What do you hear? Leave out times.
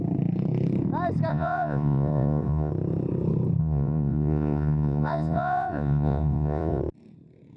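Dirt bike engine running close by.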